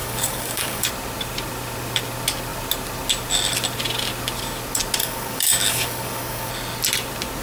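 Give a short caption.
Handling of a РМГ-1 head demagnetizer's plastic housing and a screwdriver on a table: scattered small clicks, taps and knocks.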